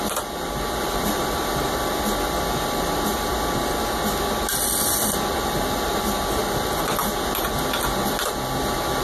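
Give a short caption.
Keystrokes on an old computer terminal keyboard.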